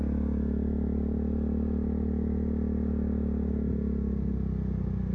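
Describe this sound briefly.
ATV engine running steadily at trail speed.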